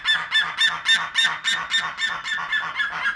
Soundscapes > Other
HIID-MERIKOTKAS
Two Steller’s sea eagles recorded at Tallinn Zoo on 16 November 2025 using a DPA 2017 shotgun microphone. (Hawk Mountain) HIID-MERIKOTKAD (kaks tk.) salvestatud Tallinna Loomaaias 11-16-25 DPA 2017 Shotgun mikrofoniga Kullimäel. Salvestaja: Sound Devices MixPre-6 II.